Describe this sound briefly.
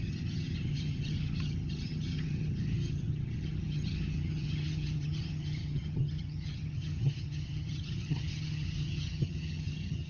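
Outdoor lagoon-side ambience.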